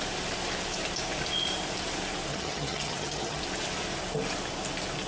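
Sliced pork, bell peppers and onions sizzling in BBQ sauce in a skillet, a steady hiss, while tongs toss them, with a few light clicks and one knock about three and a half seconds in.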